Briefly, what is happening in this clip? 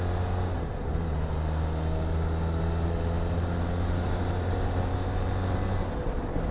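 Benelli TRK 502's parallel-twin engine on the move, climbing in pitch as it accelerates.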